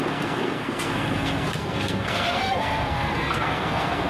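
Class 221 Voyager diesel-electric train idling at a standstill, a steady low rumble from its underfloor diesel engine heard inside the passenger coach.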